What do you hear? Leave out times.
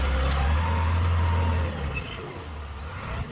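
Mitsubishi motor grader's diesel engine running hard as the machine works across loose fill.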